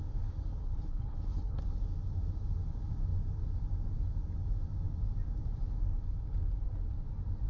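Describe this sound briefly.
Steady low road and engine rumble of a car, heard from inside the cabin while driving.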